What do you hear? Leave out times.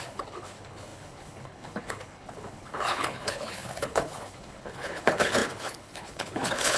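A cardboard box being opened and unpacked by hand: scrapes, taps and clicks of cardboard.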